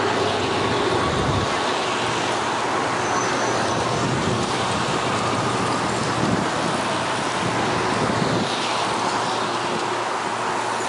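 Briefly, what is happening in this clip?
Steady road noise: a continuous hiss of traffic, with bicycles coasting past on wet tarmac.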